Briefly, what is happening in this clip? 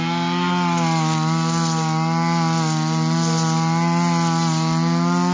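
Backpack brush cutter's engine running under load as the blade cuts through thick grass.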